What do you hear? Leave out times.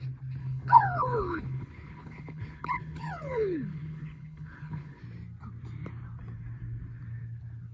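A small Schipperke dog and its handler's voice during an agility run: short, high-pitched yaps and calls.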